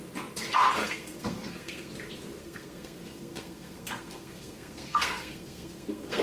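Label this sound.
water splashing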